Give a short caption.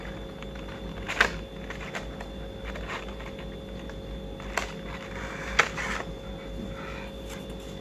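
Paper petals being handled and pressed into a large paper flower.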